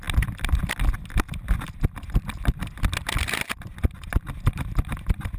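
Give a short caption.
An American Staffordshire terrier running at a steady gallop with a camera strapped to its back.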